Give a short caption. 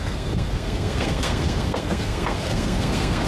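ICF passenger coach running over rail joints and crossover points, heard from its open doorway: a steady low rumble of wheels on track broken by frequent irregular sharp clicks and clatters as the wheels cross the points, with a faint steady high whine.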